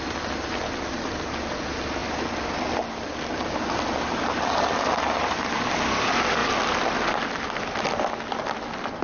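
A car driving out of a gateway and passing close, its engine and tyres on gravel rising to a peak in the middle and then fading. A few sharp clicks come near the end.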